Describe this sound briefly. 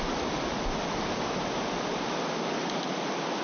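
Fast creek water rushing over rocky riffles, a steady even rush close to the water's surface.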